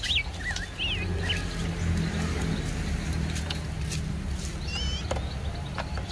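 Small birds chirping in short rising and falling calls, in a cluster near the start and again about four and a half seconds in, over a steady low rumble. A few light clicks come from the plastic toy being handled and screwed shut.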